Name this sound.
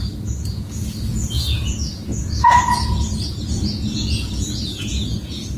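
animal calls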